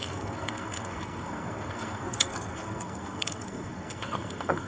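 Close-miked chewing and mouth sounds of someone eating baked ziti with rice: soft wet smacks and small clicks, with one sharper click about two and a half seconds in.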